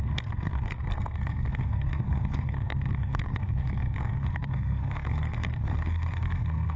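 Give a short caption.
Honda Rancher ATV's single-cylinder four-stroke engine running as the quad rides along a rough dirt trail, its low drone rising and dipping with the throttle.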